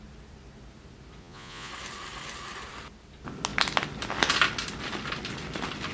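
Plastic bacon bits pouch crinkling: a short rustling hiss, then after a brief pause a few seconds of sharp crackles and crinkles.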